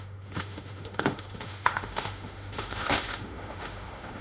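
Plastic cling wrap crinkling in a few irregular crackles as it is stretched and pressed over a plate of dough.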